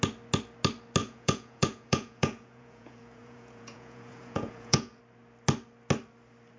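Plastic-faced mallet rapping on a Mosin-Nagant bolt head to seat the reinstalled extractor: a quick even run of about nine taps, a pause of about two seconds, then a few more spaced taps.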